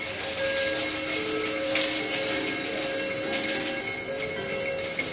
Casino Noise
Various noises recorded in casino's mixed together.
Casino-background, slot-machine